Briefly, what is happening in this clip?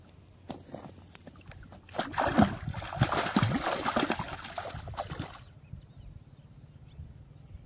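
Hooked fish thrashing and splashing at the water surface close to the bank while being played on a rod, in separate bursts.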